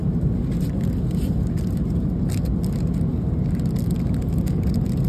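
Steady low rumble of an airliner cabin in flight, with light crackles and scrapes of plastic-wrapped meal packaging being handled.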